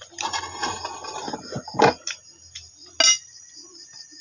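Snail shells and dishes clinking during a meal eaten by hand: a short spell of small handling sounds, then two sharp clinks, the second, about three seconds in, the loudest and briefly ringing. Crickets chirp faintly in the background.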